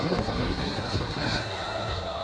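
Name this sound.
jet airliner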